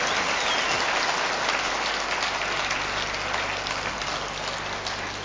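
Audience applauding: a dense patter of many hands clapping that swells at the start and slowly dies away near the end.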